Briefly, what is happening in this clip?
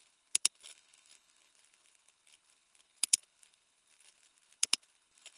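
Computer mouse button clicks: four clicks at uneven intervals, each a quick pair of sharp ticks as the button is pressed and released, over near silence.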